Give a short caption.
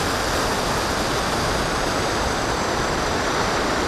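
Steady rush of airflow over the onboard action camera of a Phantom FX61 electric flying wing in flight, with the high whine of its pusher motor and propeller slowly rising and falling.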